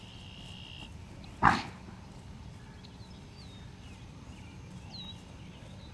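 A single dog bark about one and a half seconds in, over a steady outdoor background with a few faint high chirps.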